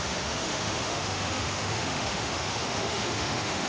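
Steady rush of river water pouring over the edge of a submerged low-water bridge into the pool below.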